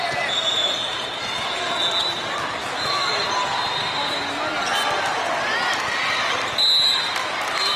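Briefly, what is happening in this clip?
Volleyballs being hit and bouncing on indoor courts, mixed with players' shouts and a crowd talking, in a large hall.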